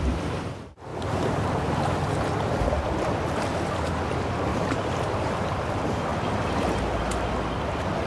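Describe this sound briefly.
Swollen, fast river water rushing steadily over the riverbed.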